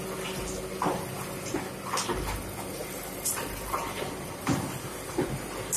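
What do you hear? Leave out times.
Fully automatic double-die paper plate making machine running.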